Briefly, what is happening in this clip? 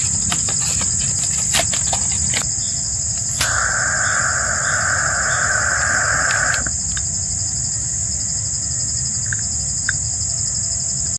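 A steady, high-pitched chorus of crickets and other insects, with scattered faint clicks.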